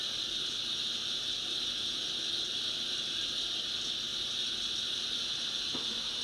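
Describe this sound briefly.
Steady white-noise hiss from a 4moms baby swing's built-in sound speaker, switched on from the control panel and starting abruptly.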